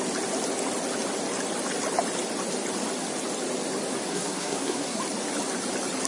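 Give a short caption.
A small river flowing, its water splashing steadily around snags in the current.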